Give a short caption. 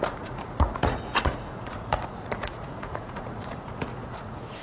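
A soccer ball being kicked and bounced on asphalt.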